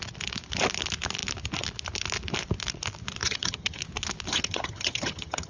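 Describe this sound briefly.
Campfire crackling, with many irregular sharp pops and snaps of burning wood throughout.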